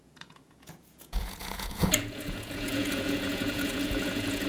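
Jack 9100BA industrial lockstitch sewing machine starting up about a second in and running steadily at its low speed setting of 4, a quiet even hum.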